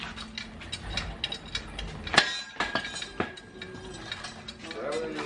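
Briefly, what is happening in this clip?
Hand socket ratchet clicking in quick irregular runs as bolts on the engine and transmission assembly are worked.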